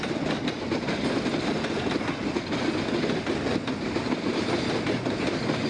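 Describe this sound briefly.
Empty freight wagons of a long train rolling past at speed. A steady rumble of steel wheels on rail, with many small clicks throughout.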